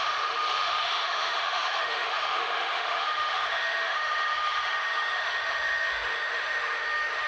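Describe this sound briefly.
Steady jet aircraft engine noise: a continuous rushing hiss with a few high, steady whining tones over it.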